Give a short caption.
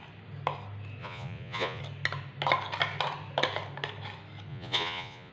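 Metal spoon tapping and scraping against a mixer-grinder jar and a stainless steel bowl while thick banana paste is scooped out, in irregular clinks and knocks.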